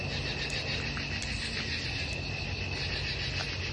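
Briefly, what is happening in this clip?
Night-time insect chorus: a steady, high, pulsing trill of many insects such as crickets, with a faint low hum underneath.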